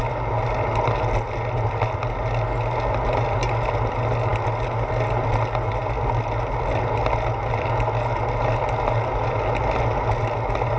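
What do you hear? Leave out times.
Steady loud wind rumble on a handlebar-mounted GoPro Hero 4 while a bicycle rides along a concrete path, mixed with riding noise from the bike.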